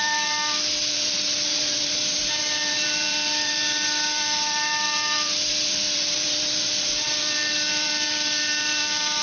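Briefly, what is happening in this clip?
Doosan DVF 6500 five-axis machining centre cutting metal with a ball end mill, its spindle giving a steady whine over a constant hiss of coolant spray.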